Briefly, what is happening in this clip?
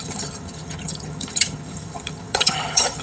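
A person chewing and eating braised chicken and rice close to the microphone, with sharp clicks of chopsticks and spoon against bowls.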